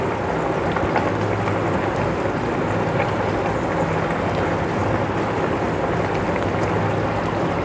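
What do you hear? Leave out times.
Thin, watery curry gravy boiling hard in a non-stick frying pan: steady bubbling, with a few faint knocks. The water has come to a full boil, ready for the fish.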